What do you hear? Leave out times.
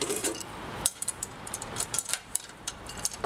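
Cordless drill/driver running in short bursts, driving small screws into the plastic dust-collection box, with clicks and clatter of screws and plastic parts being handled.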